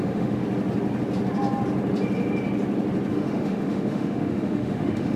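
Samsung top-loading washing machine with its drum spinning: a steady motor and drum hum with a few faint ticks.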